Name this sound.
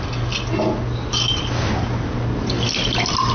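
room tone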